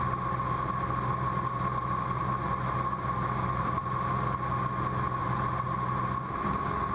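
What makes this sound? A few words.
airplane engine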